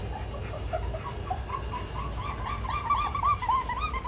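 Three-week-old German Shepherd puppies squeaking and whimpering in short rising-and-falling squeaks, sparse at first, then coming quickly and overlapping from about halfway through.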